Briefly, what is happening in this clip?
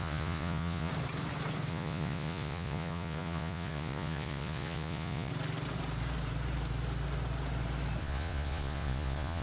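Mitsubishi Fuso 220 PS self-loader truck's diesel engine running steadily as the truck moves slowly with an excavator on its deck. The engine note changes a few times along the way.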